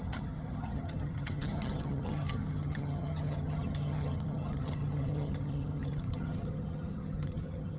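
Scattered sharp taps and slaps from a drill rifle being handled, spun and caught by hand, over a steady low rumble and hum.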